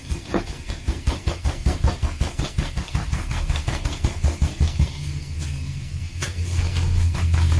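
Wadded paper towel dabbing acrylic paint onto paper on a tabletop: quick soft taps, about four a second, then a low steady sound takes over near the end as the dabbing gives way to rubbing.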